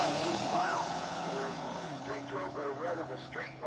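A turbocharged minivan and a Ford Mustang accelerating hard down a drag strip, their engines pulling up in pitch and fading as they run away. A man's voice over a PA system takes over in the second half.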